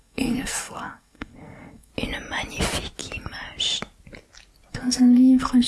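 A woman whispering in French close to the microphone, reading aloud, her voice turning soft and voiced about five seconds in.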